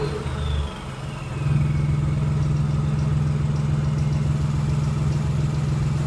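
Muffler-deleted exhaust of a 2015 Ford Focus's turbocharged 1.0 EcoBoost three-cylinder. The revs fall off with a high whistle sliding down in pitch. About one and a half seconds in, the engine is held at a steady raised rpm with a loud drone, dropping back near the end.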